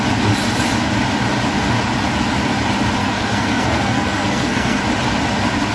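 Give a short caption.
Steady mechanical hum of a running kitchen appliance.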